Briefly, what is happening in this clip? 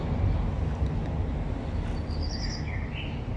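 Small songbirds singing in the early morning.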